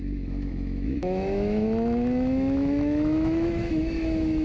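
BMW S1000RR's inline-four engine heard from the rider's seat with wind rushing past. It runs at low revs at first, then about a second in it pulls steadily up through the revs for a couple of seconds, dips briefly, and eases off slowly under a lighter throttle.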